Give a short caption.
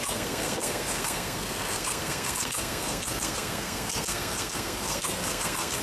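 Kitchen scissors snipping fresh dill.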